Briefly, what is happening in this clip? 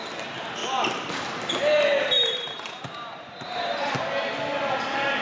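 Indoor volleyball game noise: many voices calling and chattering, with scattered sharp thuds of the ball being struck and repeated short, high squeaks of sneakers on the court.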